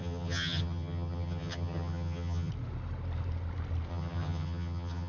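Suzuki outboard motor running steadily at trolling speed, a low even hum under water and boat noise. A short hiss comes about half a second in.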